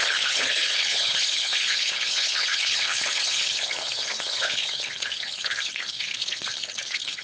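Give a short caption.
Hot oil sizzling on a convex iron saj griddle over a wood fire as halved eggplants are laid in and fry.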